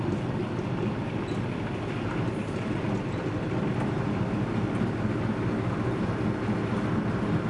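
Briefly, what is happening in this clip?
TU4 narrow-gauge diesel locomotive's V12 diesel engine running steadily as it pulls a passenger car away.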